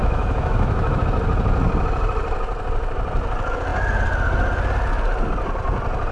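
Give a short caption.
Harley-Davidson Pan America's V-twin engine running steadily at low speed as the motorcycle rolls slowly, with wind noise on the microphone.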